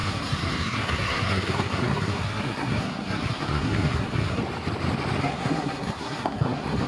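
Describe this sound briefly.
City bus heard from inside the cabin while driving: the engine runs, the body rattles, and tyres rumble on the road.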